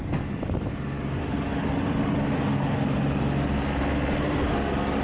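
Engine of a compact snow-clearing tractor with a front snow pusher box, running steadily close by with a low, even drone.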